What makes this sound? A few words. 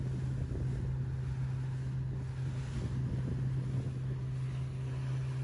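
boat engine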